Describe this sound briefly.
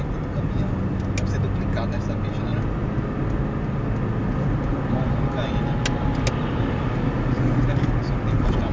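Car driving on a highway, heard from inside the cabin: a steady low rumble of engine and road noise.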